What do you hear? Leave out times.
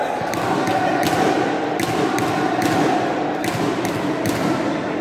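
Badminton hall ambience: a steady hubbub of voices.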